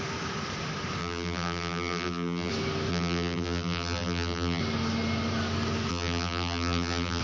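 A vehicle engine idling: a steady low hum with level tones, and another tone joining about one and a half seconds in.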